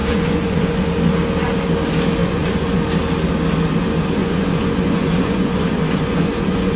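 Steady background hum with a faint constant tone, broken by a few light ticks.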